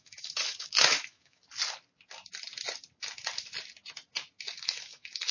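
Wrapper of a hockey card pack being torn open and crinkled in the hands: an irregular run of crackles and rips, the loudest about half a second in.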